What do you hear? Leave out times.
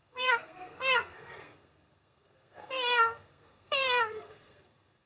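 Indian ringneck parakeet mimicking a cat's meow.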